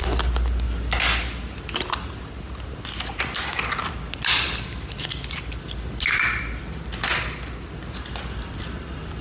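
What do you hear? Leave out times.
Store-bought clear slime being pressed, pulled and handled in a plastic tray: irregular sticky clicks and pops, with a few sharper snaps.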